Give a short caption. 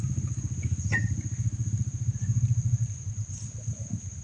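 Outdoor ambience: a steady high-pitched insect drone over a low, pulsing rumble.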